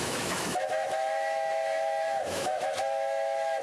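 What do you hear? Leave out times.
Steam locomotive whistle heard from inside the cab of a South African Railways class 19D, sounding a chord of several notes in three long blasts.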